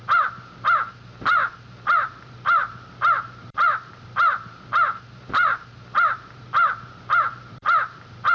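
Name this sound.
crow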